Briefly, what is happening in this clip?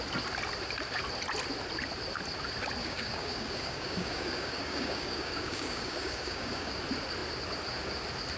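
Outdoor ambience of running water under one steady high-pitched drone.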